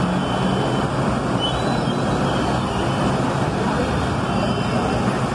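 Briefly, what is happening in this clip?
Steady rush of floodwater pouring across a road and over a stepped embankment, with the hum of vehicle engines driving through the flooded street underneath.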